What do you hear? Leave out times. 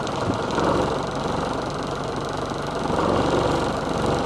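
Camper van driving slowly, heard from a roof-mounted camera.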